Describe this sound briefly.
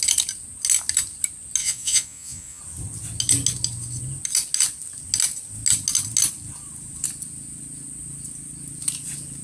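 Irregular sharp snaps, clicks and crackling of dry bamboo sticks and leaf litter being handled and broken.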